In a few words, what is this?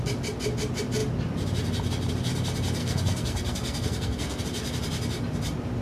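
scrubbing pad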